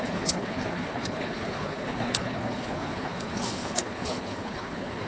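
Steady low hum inside a car cabin with the vehicle running, with a few faint clicks and soft rustles.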